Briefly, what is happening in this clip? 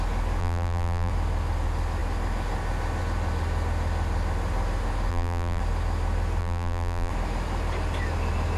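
Steady low rumble of diesel train engines running at the station.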